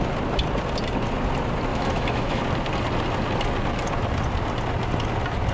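Rain heard from inside an RV: a steady hiss of rainfall with scattered sharp ticks of drops striking the roof and windows.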